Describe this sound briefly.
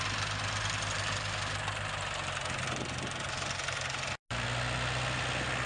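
Kubota L345 tractor's V1501 four-cylinder diesel engine running steadily as the tractor drives, a continuous low drone.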